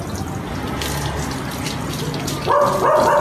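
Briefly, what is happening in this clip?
Running water from a garden hose splashing over a dog's coat and onto a tiled floor while the dog is washed.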